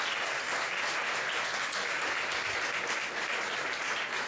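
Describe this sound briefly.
Audience applauding.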